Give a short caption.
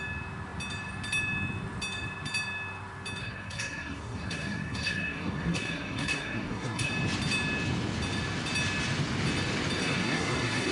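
A level crossing's classic mechanical warning bell ringing in rapid, even strokes while a train's running noise builds.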